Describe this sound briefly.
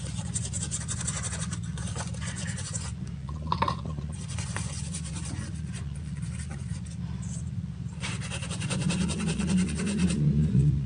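Brush bristles scrubbing a wet phone circuit board, a scratchy, hissing scrape in stretches with a few sharp clicks, over a steady low hum.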